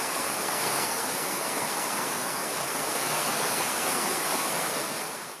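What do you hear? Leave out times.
Steady rushing of water at the Riesloch waterfalls, a mountain stream cascading over rocks.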